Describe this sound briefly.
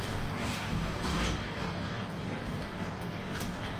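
Metal clinks and knocks from a cylinder barrel and piston being handled and fitted over the head studs of a Fiat 500 engine.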